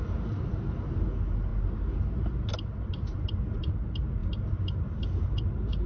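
Car cabin noise while driving: a steady low engine and road rumble. From a little under halfway in, a light regular ticking joins it, about three ticks a second.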